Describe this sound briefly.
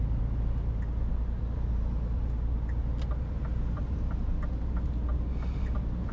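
Scania S450 truck driving, heard from inside the cab: a steady low drone of the engine and road noise, with scattered light ticks and rattles from the cab on a rough, patched road surface.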